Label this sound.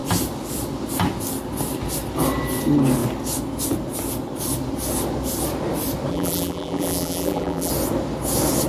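hands rubbing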